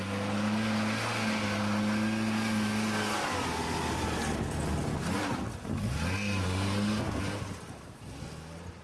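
Lada 110-series hatchback's engine pulling under load up a dirt slope at steady revs. About halfway through, as the car passes close by, the revs rise and fall several times, and the sound then fades as it drives away.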